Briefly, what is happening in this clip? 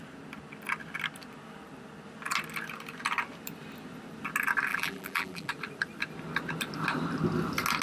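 Small screwdriver driving screws into a monitor's plastic stand mount, with hands handling the stand.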